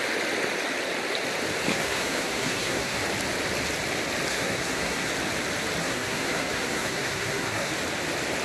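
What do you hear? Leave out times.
Mountain stream running in shallow riffles over smooth bedrock.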